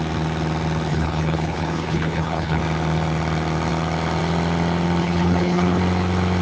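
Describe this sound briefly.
Antique farm tractor's engine working hard under load while pulling a weight-transfer sled at a tractor pull. Its revs climb slowly and it gets louder.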